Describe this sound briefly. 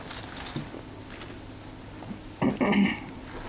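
Dry cornstarch crunching and crackling in irregular short bursts as it is mashed and crumbled with a fork and fingers, along with chewing of cornstarch.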